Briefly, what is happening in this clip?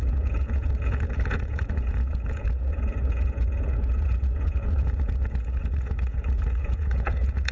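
Mountain bike rolling fast over a dirt and gravel trail, heard through a bike-mounted action camera: a steady low rumble of wind and vibration on the microphone, with scattered sharp clicks and knocks as the bike jolts over stones and roots.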